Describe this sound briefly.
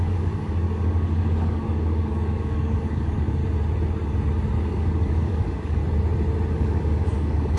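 Hitachi hydraulic excavator's diesel engine running steadily.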